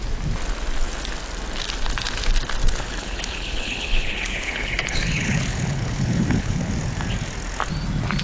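Bicycle being ridden over road and then a dirt track: tyre noise with scattered sharp clicks and rattles from the bike. A high tone falls slightly in pitch around the middle.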